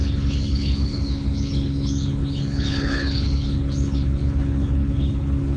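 Small birds chirping, a string of short high calls, over a steady low hum.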